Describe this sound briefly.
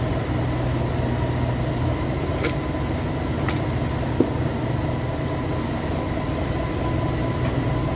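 Steady machinery hum of a running engine or motor.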